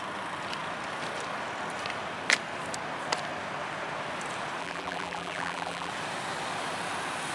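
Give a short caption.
Steady road traffic noise.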